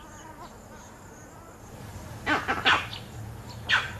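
Vervet monkeys giving alarm calls: a quick cluster of sharp calls about two and a half seconds in, and another near the end. It is the alarm they raise on spotting leopards, meant to drive them off.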